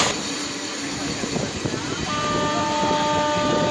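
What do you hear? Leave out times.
Godavari Express train on the move.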